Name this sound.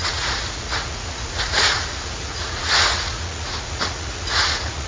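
shovel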